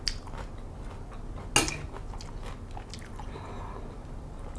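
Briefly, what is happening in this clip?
Close chewing of a mouthful of spicy squid salad, picked up by a lapel mic.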